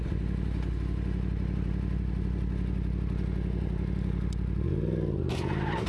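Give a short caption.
Yamaha MT-10's crossplane inline-four engine running steadily under way, with wind noise over the microphone.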